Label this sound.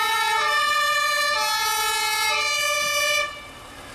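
siren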